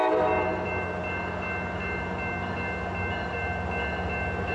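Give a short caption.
Railroad crossing bell ringing steadily over the low rumble of an approaching diesel locomotive.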